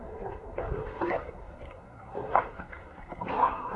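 Water splashing and sloshing in a plastic kiddie pool as hands scoop it over a small wet dog: a few short, faint gurgling splashes.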